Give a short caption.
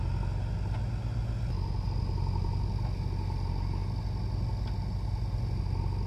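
JCB 3DX backhoe loader's diesel engine running steadily as the backhoe arm digs and swings soil, with a steady high whine over the engine drone.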